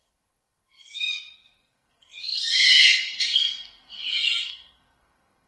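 Red fox mating calls. A short call comes about half a second in, then three calls follow in quick succession, the first of these the loudest.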